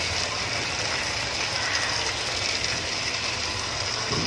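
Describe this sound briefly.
Sugar syrup trickling from a saucepan onto hot, freshly baked kunafa, giving a faint, steady sizzling hiss.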